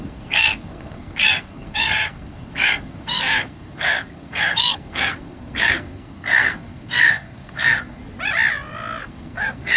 woudsend: lynbaen - the city, the country & me: seagulls
fighting seagulls
the city, the country & me: june 21, 2011
Woudsend, The Netherlands, 21 June 2011